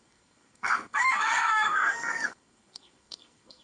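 A rooster crowing once, starting about a second in and lasting about a second and a half. Near the end a small bird gives short high chirps, two or three a second.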